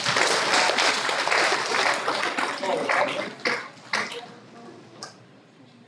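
Audience applauding, fading out after about four seconds, with a few last single claps.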